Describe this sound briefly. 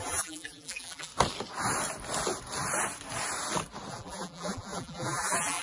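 Liquid poured from a jug into a bucket of water, trickling and splashing.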